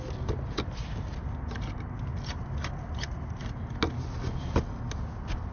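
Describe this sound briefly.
Flathead screwdriver clicking and scraping against the air intake duct's hose clamp and nearby plastic engine-bay parts: a scattered run of sharp clicks.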